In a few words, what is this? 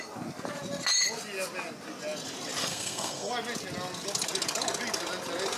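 metal parts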